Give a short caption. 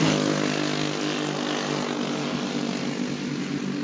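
Several racing go-karts' small engines running hard around the track in a steady buzz.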